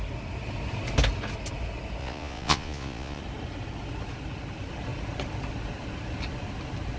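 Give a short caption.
A parked car's engine idling, a steady low rumble heard from inside the cabin.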